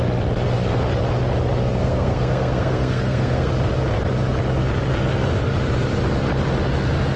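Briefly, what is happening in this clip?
Motorcycle engine running hard at a nearly steady high speed, heard from on board the bike with wind and road noise over it.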